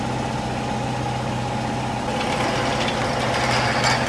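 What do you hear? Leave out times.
Workshop machinery running with a steady hum, with scattered knocks, clinks and rattles of metal tools and parts being handled.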